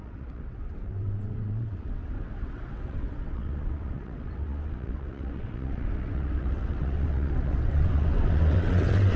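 Street traffic on a busy boulevard: vehicles running past, one growing louder near the end as it comes close.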